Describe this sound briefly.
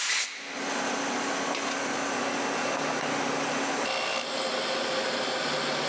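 Machine-shop machinery running with a steady hum.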